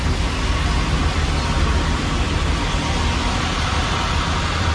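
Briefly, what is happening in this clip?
City street traffic: a steady low rumble of road vehicles.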